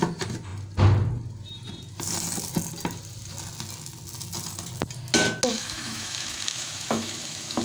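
Oil sizzling in a frying pan under a carrot-and-egg omelette, a steady hiss that grows louder about two seconds in, with a few knocks and a sharp clink from a steel plate being handled and brought over the pan.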